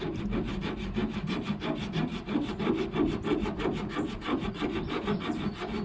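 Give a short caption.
A hand tool scraping rapidly and steadily across a steel truck body panel.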